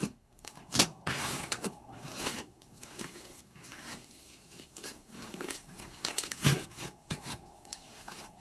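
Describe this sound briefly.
Pink fluffy slime squished, kneaded and stretched by hand against a wooden table, giving irregular crackling and popping.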